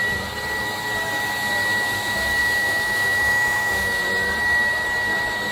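Puppyoo T12 Home Rinse cordless stick vacuum running with its motorized bedding brush on a mattress: a steady high motor whine over a rush of air, with lower tones that rise and fall as the head is worked across the fabric.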